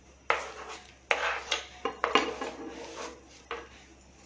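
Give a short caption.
Cut strawberries being scraped off a plastic chopping board into a ceramic bowl: about seven short bursts of scraping and light knocks of the board on the bowl, with quiet gaps between.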